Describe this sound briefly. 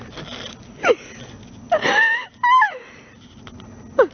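Person wheezing and letting out several short, high-pitched strained cries.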